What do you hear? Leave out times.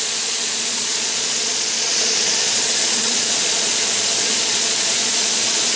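Rows of yarn winding machines running, with swifts and bobbins spinning.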